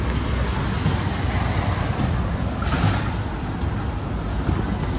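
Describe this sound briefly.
Road traffic in a city street: a steady rumble of cars.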